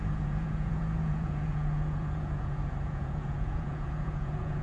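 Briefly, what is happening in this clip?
Car interior driving noise at expressway speed: a steady low engine and road hum under tyre rumble.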